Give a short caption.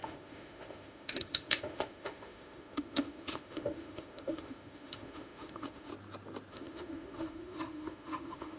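Small metal engine parts and hand tools handled during moped engine reassembly: scattered light clicks, taps and scraping.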